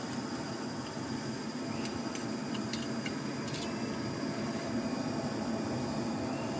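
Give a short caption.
Charcoal forge fire under a steady air blast, an even rushing noise, as kored hoe blades heat toward red for hardening. A few light metallic clinks of tongs against the blades.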